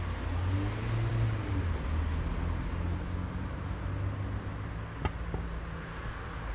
fahrzeugresonanzen in autotunnel unter gleisweg - hauptzufahrtsstrasse, mittags
soundmap nrw:
topographic field recordings, social ambiences
huelsenstrasse, tunnel